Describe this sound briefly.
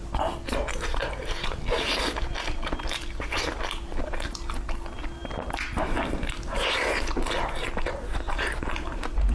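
Close-miked biting and chewing of a frozen pearl milk tea ice cream bar: repeated bites and wet chewing with many short mouth clicks and smacks.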